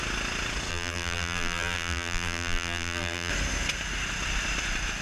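A 390cc single-cylinder rental kart engine running steadily at speed, heard from the driver's seat and largely buried under wind rushing over the camera microphone.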